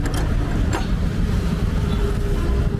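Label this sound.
engine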